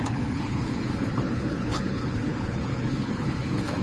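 Metal spatula scraping and clicking against a metal baking tray a few times while baked pork chops are turned. Under it runs a steady low machine hum.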